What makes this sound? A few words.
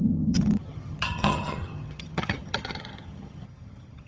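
BMX bike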